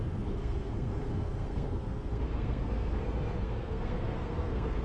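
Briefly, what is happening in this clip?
Riding noise from a Trek Fuel EX 8 mountain bike on a dirt trail: steady wind buffeting the microphone over the rumble of the tyres.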